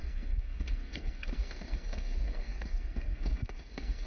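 Alpine slide sled running fast down its trough: a steady low rumble of wind on the microphone, with irregular clacks and knocks as the sled rattles over the track.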